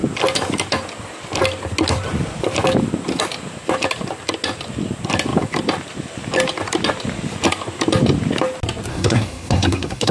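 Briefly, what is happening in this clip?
Hand-lever bucket pump worked stroke after stroke, clicking and knocking on each stroke as it pumps oil through a hose into a gearbox, refilling it after a drain and flush.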